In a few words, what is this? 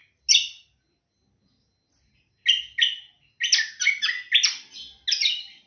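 songbird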